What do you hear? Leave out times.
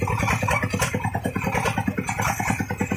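Single-cylinder diesel engine of a công nông farm truck running steadily under way, with an even, fast chugging beat.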